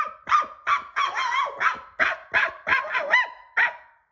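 Puppy barking excitedly, a quick run of about a dozen short, high-pitched yaps.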